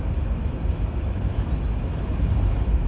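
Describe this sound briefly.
Steady outdoor night ambience.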